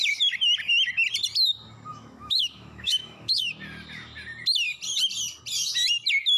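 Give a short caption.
Oriental magpie-robin (kacer) singing continuously: rapid, varied phrases of whistles, trills and sharp notes.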